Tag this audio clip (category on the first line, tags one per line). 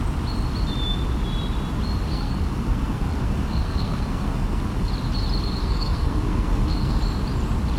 Soundscapes > Nature
soundscape
alice-holt-forest
phenological-recording
sound-installation
modified-soundscape
field-recording
nature
artistic-intervention
natural-soundscape
data-to-sound
raspberry-pi
weather-data
Dendrophone